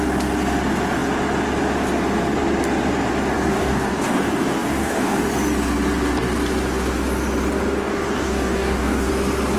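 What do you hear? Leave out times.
Diesel engine of an excavator running steadily under load as its bucket and blade push dirt.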